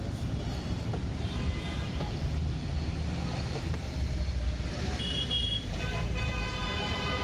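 Busy street traffic: a steady rumble of vehicle engines with horns tooting now and then, one short high toot about five seconds in and several more near the end.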